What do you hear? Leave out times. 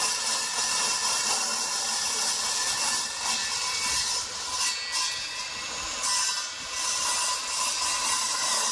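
Handheld electric circular saw running steadily as it cuts through a cast aluminium boat-propeller blade, a continuous high whine with brief dips in load as the cut goes along.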